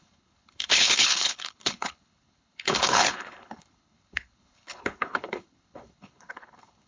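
A plastic surprise egg popped open and small round candies and a plastic letter spilling out, clattering onto a hard tabletop in two rattling bursts, followed by scattered lighter clicks as the pieces and egg halves are handled.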